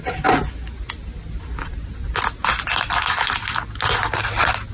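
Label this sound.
booster pack wrapper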